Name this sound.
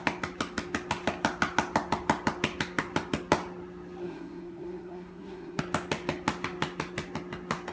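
patting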